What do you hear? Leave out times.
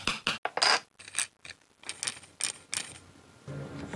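Wooden toy parts being handled and fitted.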